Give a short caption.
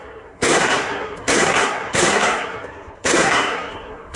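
Faxon Bantam 9mm pistol-caliber carbine firing 115-grain CCI Blazer rounds semi-automatically.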